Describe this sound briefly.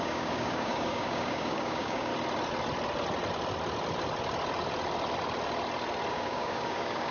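Heavy truck's diesel engine idling steadily, heard close up at the open engine bay, with a steady whine over the engine note.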